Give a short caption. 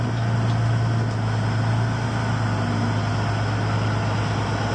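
Bobcat E32i mini excavator's diesel engine running with its hydraulics working the boom and arm.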